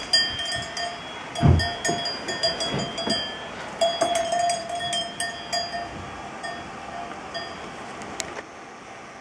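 Light metallic clinks repeated irregularly for several seconds, each leaving a short ringing tone at the same few pitches, like small chimes or a metal bowl being tapped. A low thud sounds about one and a half seconds in.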